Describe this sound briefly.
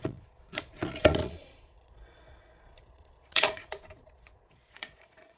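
Plastic condensate trap from a Worcester Greenstar Junior boiler being knocked and shaken over a ceramic basin to empty it: a run of sharp, irregular knocks with splashes of dirty water.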